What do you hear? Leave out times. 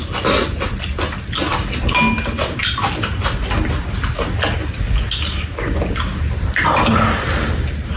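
Two people eating spicy stir-fried fish cake from a shared pan: chewing and slurping, with chopsticks and spoons clicking against the bowls and the metal tray many times.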